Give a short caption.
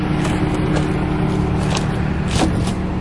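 Steady hum of an idling vehicle engine, with a few light clicks and knocks scattered through it.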